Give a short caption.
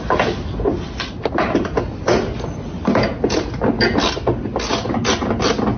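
Ratchet wrench with a socket clicking through a run of short back-and-forth strokes while a belt-cover bolt on a two-stage snowblower is loosened.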